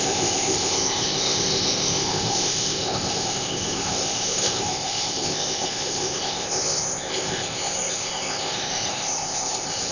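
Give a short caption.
Power sheep-shearing handpiece running steadily as its comb and cutter clip through a ram's fleece, a continuous whirring hiss.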